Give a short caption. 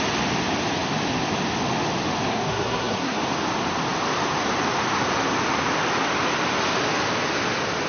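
Atlantic surf breaking over rocks and washing onto a sand beach: a steady, loud rush of whitewater.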